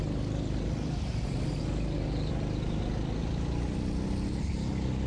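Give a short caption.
Go-kart's 9 hp engine running hard through a race lap. Its pitch climbs and falls.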